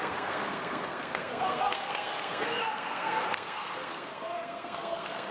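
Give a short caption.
Ice hockey play on a rink: repeated sharp knocks of sticks, puck and boards at irregular intervals over the scrape and hiss of skates, with players' and spectators' shouts now and then.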